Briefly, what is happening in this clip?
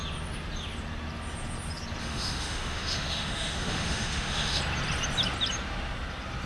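Many birds chirping and calling over a steady low rumble.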